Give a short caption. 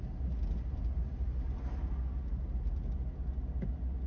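Car driving on a wet road: a steady low rumble of engine and tyres.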